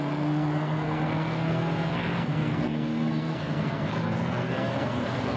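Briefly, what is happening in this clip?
Several banger racing cars' engines revving at once, their pitch rising and falling as they race and push into each other.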